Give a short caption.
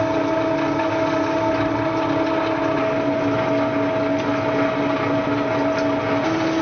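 Electric rice mill running steadily with a humming whine while grinding rice into flour.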